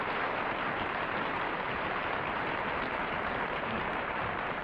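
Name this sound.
audience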